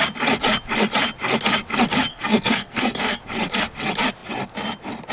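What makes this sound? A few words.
hand saw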